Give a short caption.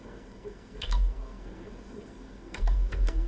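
Typing on a computer keyboard.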